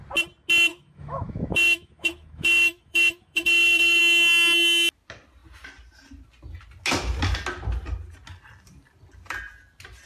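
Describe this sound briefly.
Mixed sounds.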